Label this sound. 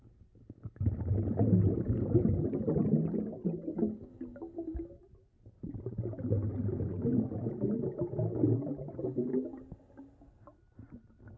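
air bubbles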